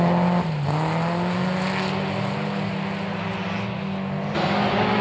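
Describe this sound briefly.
Rally cars driven flat out on a gravel stage, one after another. Their engines rev high and drop back again and again through gear changes and lifts, with tyre and gravel noise as the cars slide through the corners.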